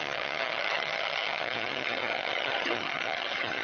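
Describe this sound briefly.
A Hitachi wheeled excavator's diesel engine running steadily.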